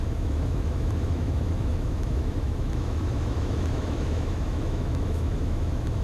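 Steady low drone of a 1948 Ercoupe 415-E's Continental O-200 engine and the airflow in flight, with the aircraft in the landing pattern on approach.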